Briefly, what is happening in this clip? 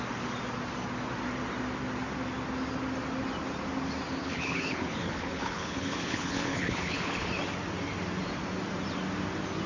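Steady outdoor noise with a low, slowly wavering drone throughout.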